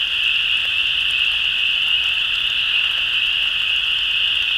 Lunsford Corner, Lake Maumelle, Arkansas, USA - Middle of night frog & insect drone in Ouachita forest
Excerpt (1 am, March 19, 2020) from a 14 hour long recording made in this location using MikroUsi (Lom) mic pair attached to a tree (head-spaced) about 40 cm above ground, into a Sony A10 recorder (128 Gb micro-SD card) powered by an Anker power bank (USB connector). This is about a 10 minute period during a light rain, with cricket frogs, spring peepers (frogs), other frogs, crickets and other insects calling constantly. The entire forest is reverberating with these sounds in all directions, creating a blend of hundreds (or thousands) of sounds that drone on all evening and all night. When I was there setting up the recorder, the frogs where so (painfully) loud that I wore headphones as ear protection.
Arkansas, United States of America, 19 March, ~01:00